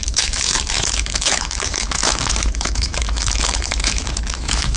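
Foil Yu-Gi-Oh! booster pack wrapper crinkling as it is handled and torn open, a dense run of sharp crackles that stops abruptly near the end.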